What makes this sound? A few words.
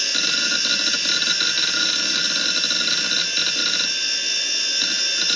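hard drive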